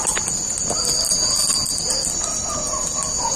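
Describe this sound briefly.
Night insect chorus of crickets trilling steadily, with a few short rushes of noise and scattered light crackles from a small campfire of wet leaves and sticks as it catches.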